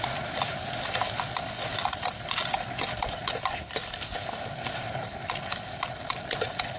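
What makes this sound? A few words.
frying pan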